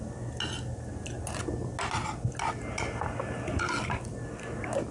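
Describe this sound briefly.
A metal spoon scraping and clinking against a small saucer and a plastic bowl in scattered, irregular taps and scrapes.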